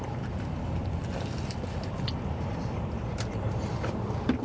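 Steady low rumble of a car cabin with the vehicle running, under the faint clicks and smacks of a man biting into and chewing a glazed yeasted donut.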